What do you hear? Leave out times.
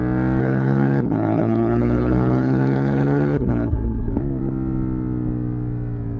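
KTM 1290 Super Duke R's V-twin engine pulling hard under acceleration.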